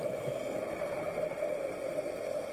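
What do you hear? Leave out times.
Scuba diver breathing through a regulator underwater.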